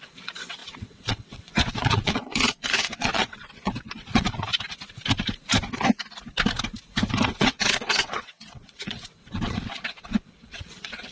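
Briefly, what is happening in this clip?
Irregular metal clinks, knocks and scrapes as a differential carrier with its ring gear is handled and worked on while resting on a galvanised steel bucket.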